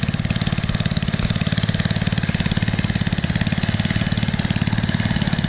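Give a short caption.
Alcohol-fuelled junior dragster's high-horsepower Briggs & Stratton single-cylinder engine running on straight open exhaust, a steady rapid chug of even firing pulses at an idle.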